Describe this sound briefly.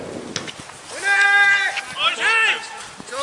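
Players' voices shouting short calls across an open football pitch.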